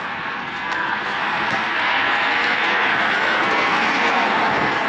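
Road traffic on the neighbouring highway bridge: a steady rush of tyre and engine noise that swells about two seconds in as a vehicle passes, then holds.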